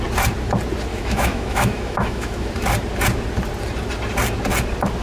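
A small soft brush scrubbing through the teeth of a fishing reel's main gear, in quick repeated strokes about two to three a second, with a sharper click about two seconds in. It is working old, penetrating-oil-softened grease out of the gear channels of a grease-choked Daiwa 7850RL spinning reel.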